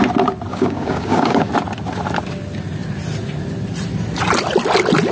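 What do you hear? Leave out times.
Hard plastic toys clicking and knocking against each other as one is picked from a pile.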